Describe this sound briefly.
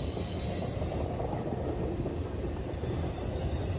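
Norfolk Southern intermodal freight train's cars rolling past: steady rumble of steel wheels on rail, with high-pitched wheel squeal coming and going.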